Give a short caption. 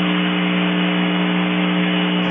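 Steady electrical mains-type hum with an even hiss, unchanging in pitch and level.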